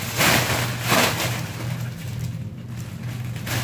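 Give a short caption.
Clear cellophane gift bag crinkling as it is handled and slipped over a basket.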